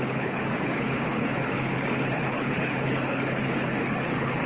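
Small plane's engine and propeller running steadily in flight, heard from inside the cabin: an even, loud drone with a constant low hum.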